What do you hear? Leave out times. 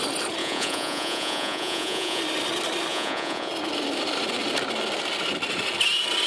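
Onboard sound of a Torment RC short course truck driving over rough asphalt: a steady rush of tyre and road noise with a wavering motor drone, and short rising whines each time it speeds up.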